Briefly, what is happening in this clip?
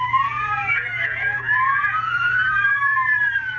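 Police car sirens on wail.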